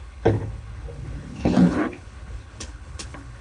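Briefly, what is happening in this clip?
Handling noise from someone moving about right next to the phone.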